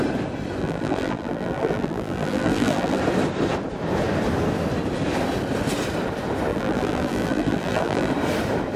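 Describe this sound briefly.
A long freight train of container-laden cars rolling past close by: a steady rumble of steel wheels on rail with clickety-clack over the rail joints.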